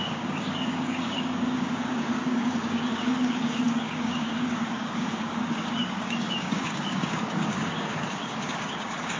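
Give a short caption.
A horse cantering on soft dirt arena footing: dull hoofbeats over a steady low rumble.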